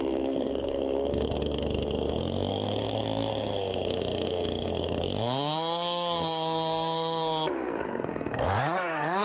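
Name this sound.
chainsaw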